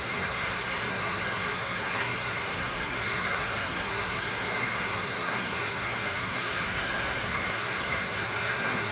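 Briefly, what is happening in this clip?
Steady mechanical hum and hiss of room background noise, like ventilation.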